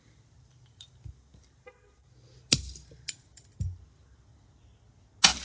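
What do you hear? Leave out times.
Broken plastic casing and parts of a smashed CD player radio handled and set down on concrete: irregularly spaced sharp clacks and knocks with short pauses between them.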